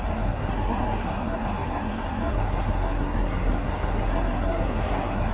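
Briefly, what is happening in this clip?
Mercedes-Benz Actros truck's diesel engine running under way, a steady low drone.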